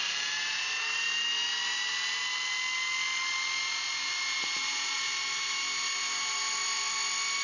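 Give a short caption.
Early-1940s General Electric 28-volt dynamotor spinning up with a rising whine, running at steady speed.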